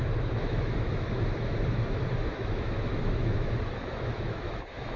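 Wind buffeting the microphone and the wash of the sea alongside a large car ferry under way, over a steady low rumble. The sound dips briefly just before the end.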